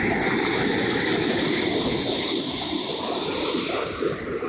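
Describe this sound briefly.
Steady rushing noise of a waterfall and the river running below it.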